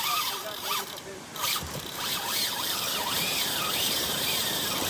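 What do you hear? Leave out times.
Surf breaking and washing up the beach, with wind on the microphone.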